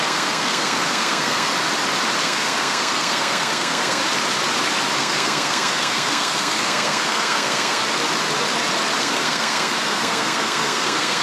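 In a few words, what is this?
running water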